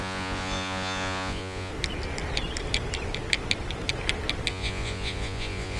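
Baitcasting fishing reel clicking in a quick, even series, roughly five sharp clicks a second, starting about one and a half seconds in and lasting about four seconds.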